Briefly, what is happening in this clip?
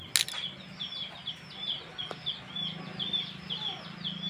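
Domestic chicks peeping.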